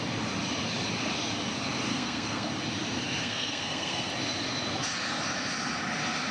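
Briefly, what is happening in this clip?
SEPECAT Jaguar GR.1 jets taxiing past, their twin Rolls-Royce Turbomeca Adour turbofans giving a loud, steady jet whine with high whistling tones.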